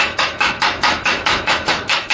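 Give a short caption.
Spring-handled chipping hammer rapidly striking the fresh weld bead where a steel gate-wheel bracket meets square steel tubing, knocking the weld clean.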